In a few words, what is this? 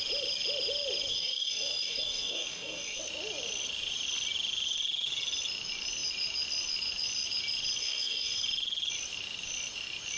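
owl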